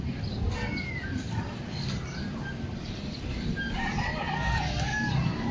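A rooster crowing once, a long wavering call about three and a half seconds in, with short bird chirps earlier and a steady low rumble throughout.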